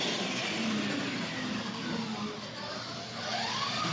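Electric R/C monster trucks racing on a hard floor: the motors whine and the tyres run, the whine falling away in the first half as they slow, then rising again briefly near the end.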